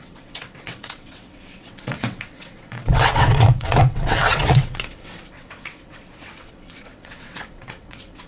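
Trading cards and their packaging being handled by hand: light rustles and clicks, with a louder stretch of rubbing and scraping from about two and a half to four and a half seconds in.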